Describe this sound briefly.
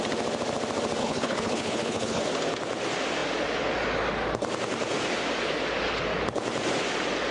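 Many machine guns firing at once from a firing line: a continuous din of overlapping automatic fire with no pauses.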